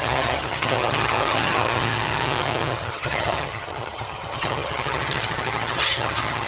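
Honda Unicorn 160's single-cylinder four-stroke engine running as the motorcycle is ridden slowly, with a low, even beat that rises briefly about two seconds in.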